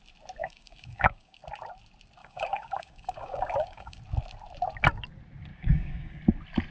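Underwater water sounds around a camera on a diver's ascent: scattered sharp clicks and bubbling gurgles. About six seconds in, the camera breaks the sea surface and small waves wash and splash against it.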